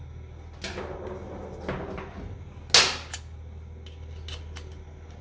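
Sharp knocks and clicks of a metal hand tool being struck and handled, a few separate strikes with the loudest about two and a half seconds in, then a few faint clicks. A steady low hum runs underneath.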